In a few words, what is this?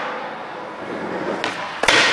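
skateboard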